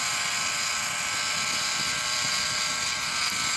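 Small electric rotisserie motor turning the spit, a steady whine with several overtones.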